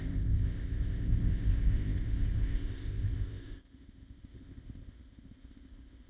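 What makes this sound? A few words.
motorcycle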